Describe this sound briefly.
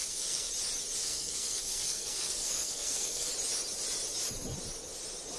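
Loud, steady high-pitched hiss.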